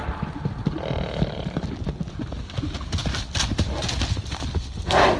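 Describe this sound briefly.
Horses playing and galloping on open ground: hoofbeats throughout.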